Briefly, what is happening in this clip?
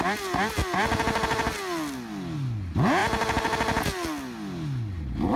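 Honda CBR1000RR Fireblade's inline-four engine revved while standing still.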